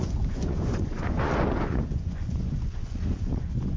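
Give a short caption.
Hoofbeats of several horses cantering on grass, under heavy wind rumble on the microphone.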